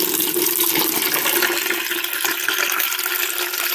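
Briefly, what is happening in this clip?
Dirty wash water draining from a folding portable washing machine in a fast, steady stream into a plastic pitcher.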